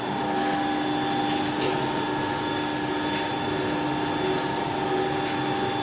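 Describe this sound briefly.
A 14-roller automatic noodle-making machine running steadily: its motors and roller drive give a constant mechanical whine with several steady tones as the rollers sheet the dough and the cutter roller slices it into strands.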